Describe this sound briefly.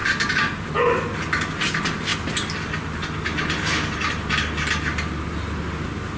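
Small metallic clicks and ticks of a hex key working socket-head cap screws into a metal mounting plate on a bench mill's column base. The clicks come in clusters.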